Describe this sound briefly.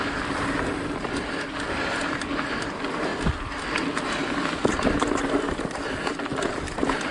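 Mountain bike rolling fast over dirt singletrack: continuous tyre-on-dirt noise with a steady low hum, and frequent knocks and rattles from the bike jolting over bumps and roots.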